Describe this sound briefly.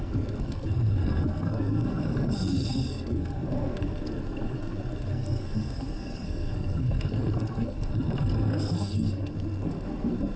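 Underwater scuba breathing.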